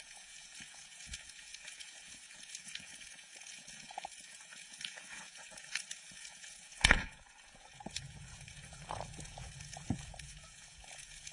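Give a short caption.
Water sloshing and gurgling, with many small scattered clicks.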